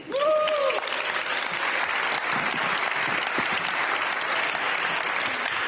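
Audience applauding steadily for several seconds, with a brief rising-and-falling call near the start.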